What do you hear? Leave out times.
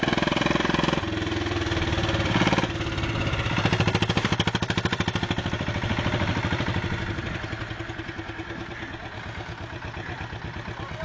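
Patpat farm motor cart's single-cylinder diesel engine running with a rapid, even chugging as the cart is driven about.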